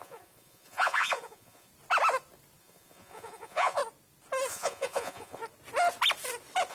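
Squeaky, chirping made-up voices of toy puppet characters: a string of short calls, each bending up and down in pitch, with a short pause about halfway through.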